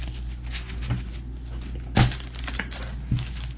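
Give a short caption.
A trading-card pack wrapper crinkling as gloved hands handle it.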